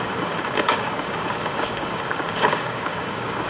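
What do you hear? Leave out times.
A few short, soft paper crackles as a folded instruction sheet is handled, over a faint steady hiss.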